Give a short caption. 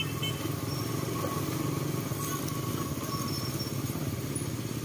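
Several small motorcycles running together at low speed in a group ride, a steady engine and road drone.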